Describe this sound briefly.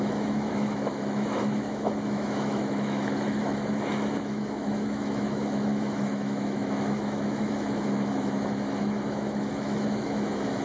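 Jet ski engine idling steadily, a low even hum that holds the same pitch throughout.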